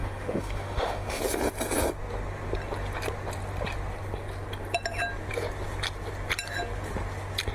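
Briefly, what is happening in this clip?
Eating from a glass bowl of spicy broth with kelp and glass noodles: chopsticks click and scrape against the glass and the broth splashes.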